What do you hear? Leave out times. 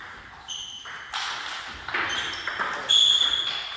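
Table tennis ball being struck by bats and bouncing on the table.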